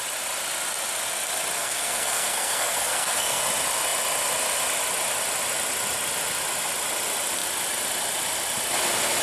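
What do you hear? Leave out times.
2016 Volvo XC90's 2.0 L supercharged and turbocharged four-cylinder idling, under a steady hiss of outdoor noise.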